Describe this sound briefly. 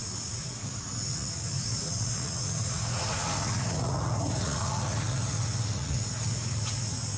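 Steady, high-pitched insect chorus droning without a break, over a low steady hum.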